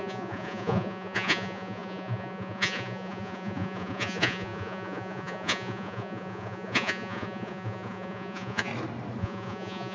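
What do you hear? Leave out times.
Metal spatulas clanking and scraping against a large aluminium wok while a big batch of fried rice is stirred.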